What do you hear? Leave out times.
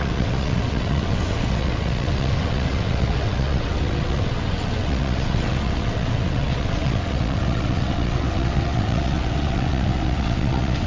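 Thaco Forland FC950 4WD truck's diesel engine running steadily under a full load of acacia logs as it crawls along a dirt track, with a few faint clicks.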